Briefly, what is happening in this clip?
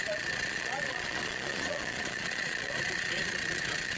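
Steady mechanical hum with a constant high whine from a mobile water filtration unit running, under the murmur of a crowd talking.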